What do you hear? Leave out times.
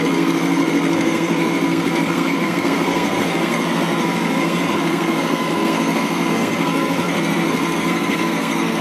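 Two-cylinder V-type reciprocating air compressor pump, belt-driven by a 2 HP single-phase electric motor on a 200-litre tank, running steadily and pumping air.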